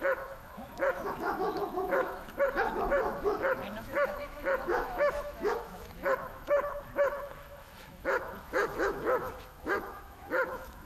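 Dog barking repeatedly, about two to three barks a second, with a short pause about two-thirds of the way through.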